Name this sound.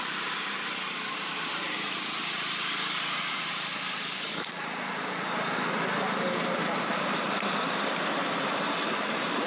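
background noise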